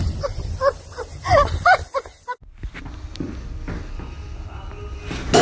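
A woman laughing in short, rising-and-falling bursts for about two seconds. A quieter stretch follows, and a sudden loud noise comes near the end.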